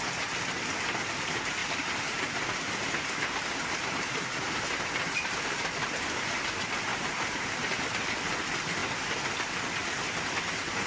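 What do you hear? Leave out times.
Heavy hailstorm of golf-ball-sized hailstones: a dense, steady clatter of hail pelting the lawn, pavement and parked cars.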